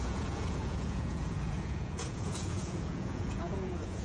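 Steady low rumble of a nearby vehicle engine running, with a couple of sharp clicks or knocks about halfway through.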